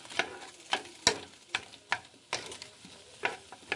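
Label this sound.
stir fry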